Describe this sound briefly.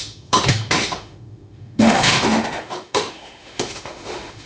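A spoon stirring goulash of macaroni, corn and tomato sauce in a large aluminium stockpot, knocking and scraping against the pot in an irregular run of clanks.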